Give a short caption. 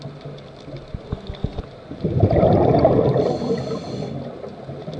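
Scuba diver's breathing through a regulator, heard underwater.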